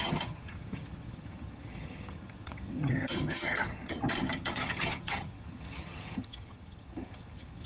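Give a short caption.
Snare drum tension hardware being worked by hand while a new head is fitted: runs of rapid metallic clicking and ratcheting, with scattered clinks of metal parts.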